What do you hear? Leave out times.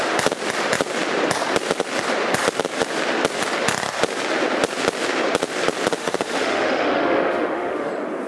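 A 49-shot, 20 mm firework cake (Argento Green Thunder) firing.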